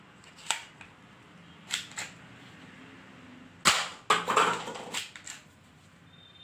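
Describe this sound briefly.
Spring-loaded toy pistol firing plastic balls.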